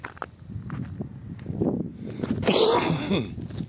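Footsteps on dry, stony ground while walking, as a run of short crunches, with a loud breathy burst from the walker's own mouth and nose, like a sneeze or a heavy exhale, about three seconds in.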